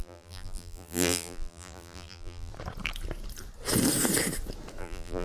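Close-up eating of noodles in thick black bean sauce: wet chewing and smacking throughout, with two longer slurps drawing noodles into the mouth, about one and four seconds in.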